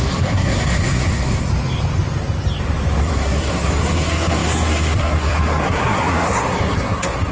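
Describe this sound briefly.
Road traffic going by: a steady low engine hum.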